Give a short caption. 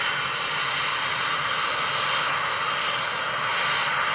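Boeing C-17 Globemaster III's four Pratt & Whitney F117 turbofan engines running steadily on the ground: a continuous jet whine over a rushing hiss that swells and eases a little.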